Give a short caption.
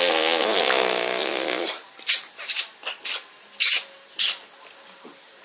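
A raspberry blown through the lips.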